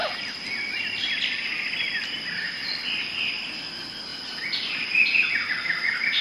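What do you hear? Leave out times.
Tropical forest ambience of many birds chirping and trilling over one another, under a steady high-pitched whine.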